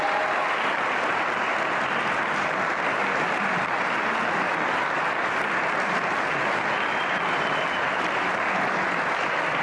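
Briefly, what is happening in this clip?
Audience applauding steadily after a choir performance, a dense, even clapping that keeps up without letting off.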